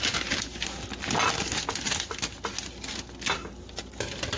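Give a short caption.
Whole potatoes dropped one at a time into a stainless steel colander, about a dozen knocks on the metal at irregular intervals, with a plastic bag rustling between drops.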